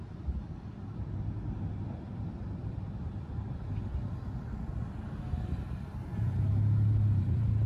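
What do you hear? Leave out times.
Road traffic: a steady low rumble of vehicle engines and tyres.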